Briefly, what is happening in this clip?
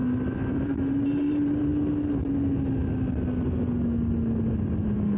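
1986 Kawasaki GTR1000 Concours inline-four engine pulling on the road at speed.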